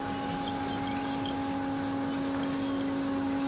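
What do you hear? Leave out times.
A machine running steadily: an even hum made of a few fixed tones over a constant whirring noise, with no breaks, growing slightly louder.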